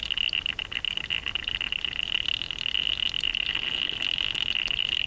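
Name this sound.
bird bathing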